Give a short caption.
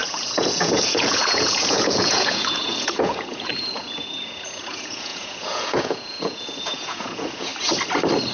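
Kayak paddle strokes in the water: irregular splashing, dripping and occasional knocks.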